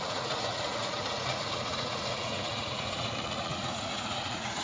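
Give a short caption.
Tractor engine running under load as it drives a front-mounted reaper cutting standing wheat. Its pitch wavers slightly now and then.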